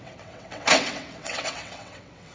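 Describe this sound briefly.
Screwdriver work on a halogen room heater's sheet-steel reflector plate: scattered metallic clicks and clatters as screws are turned out and the tool and loose metal knock together.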